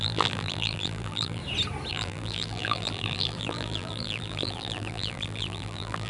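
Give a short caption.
A group of ducklings peeping nonstop, many short high chirps overlapping one another.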